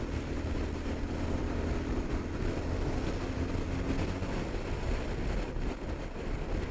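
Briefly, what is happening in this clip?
Steady wind noise on the camera microphone of a moving motorcycle, over the low drone of the bike's engine, a Bajaj Pulsar 220F single-cylinder.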